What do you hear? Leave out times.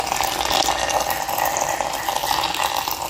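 Water running in a thin stream from a samovar's tap into a glass teapot, faint, its pitch rising steadily as the pot fills.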